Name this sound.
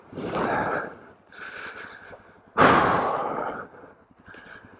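breathing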